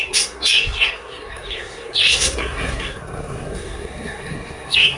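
A small bird chirping a few times in short, high, falling notes.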